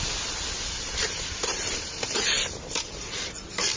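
Water pouring steadily into a metal pot of sugar for about the first second. Then a metal ladle scrapes and knocks irregularly against the pot as the wet sugar is stirred to dissolve it.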